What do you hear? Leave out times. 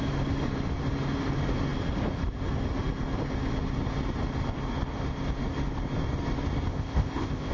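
Sport motorcycle engine running at a steady cruise, mixed with heavy wind rush over the camera's microphone.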